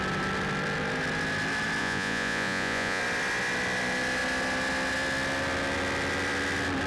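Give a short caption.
Suzuki Hayabusa 1300 inline-four motorcycle engine powering a small race car at speed on track, loud throughout, its pitch rising and falling repeatedly as it accelerates out of corners and backs off again.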